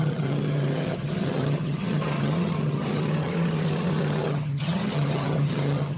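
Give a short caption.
Engine of a lifted mid-1960s Ford pickup mud truck, revved in quick repeated surges.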